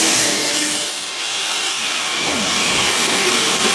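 Steady hissing noise of workshop machinery, with a faint voice a little past halfway.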